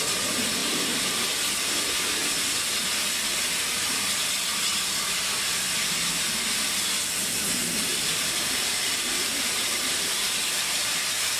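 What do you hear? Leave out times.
Steam saddle-tank locomotive standing with steam hissing steadily.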